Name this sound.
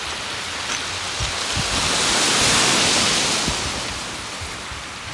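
ocean waves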